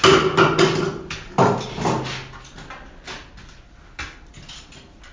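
Two sharp knocks with a short metallic ring, about half a second and one and a half seconds in, followed by a few lighter clicks and taps: hand tools such as a metal caulking gun being handled and set down on a wooden work table.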